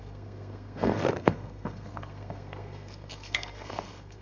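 Rice being stirred in fat in a steel cooking pot: a short rustle about a second in, then a few light clicks of the spoon against the pot.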